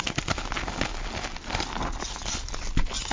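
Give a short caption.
Hands crushing and crumbling blocks of dyed gym chalk into loose chalk powder: a steady dry crunching and crackling.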